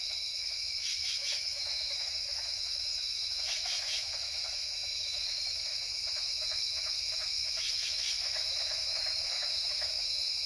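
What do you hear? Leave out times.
Insect chorus, a steady high-pitched trill that fades in from silence and grows gradually louder.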